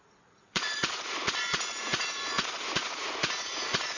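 Glock 19 Gen 5 9mm pistol fired in a quick string, about nine shots starting about a second in, each a quarter to half a second apart. Steel targets ring between the shots.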